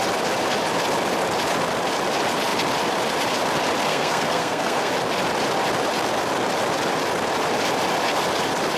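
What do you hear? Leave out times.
A train running steadily along the rails, a dense even rumble that holds without a break.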